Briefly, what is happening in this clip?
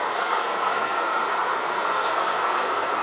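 Wagons of a coal train rolling on the rails, a steady dense rolling noise with a steady high-pitched ring over it.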